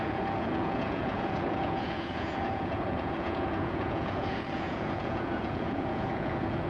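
Class 50 diesel locomotive's English Electric V16 engine running steadily as the locomotive moves along the track, with a steady whine held over the engine note.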